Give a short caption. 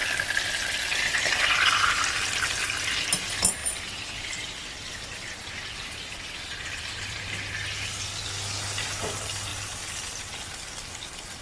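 Chicken pieces sizzling in hot oil and lemon juice in a nonstick frying pan, the sizzle slowly dying down. A few sharp clicks of a fork against the pan and plate as the pieces are lifted out.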